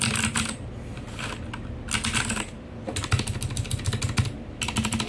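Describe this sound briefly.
Typing on a Royal Kludge G68 mechanical keyboard fitted with stock RK blue clicky switches and no case foam: rapid, continuous key clicking with a few brief pauses.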